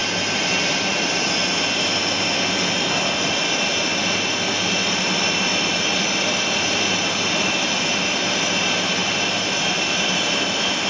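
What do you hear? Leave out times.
Tsugami BN20 CNC Swiss-type lathe machining under flood coolant: a loud, steady mechanical whine with several high tones over a constant wash of noise and a low hum.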